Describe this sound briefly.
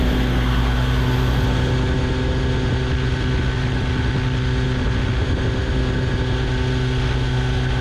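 Align T-Rex 700E electric RC helicopter spooling up, heard from a camera mounted on its side.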